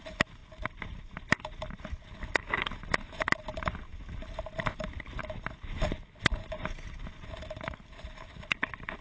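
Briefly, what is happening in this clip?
Mountain bike rattling and knocking as it rolls fast downhill over a rough, leaf-strewn dirt trail.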